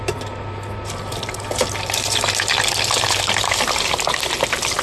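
Kikiam (Filipino fish-ball rolls) frying in hot oil: a sizzle full of small pops and crackles, which get busier from about two seconds in.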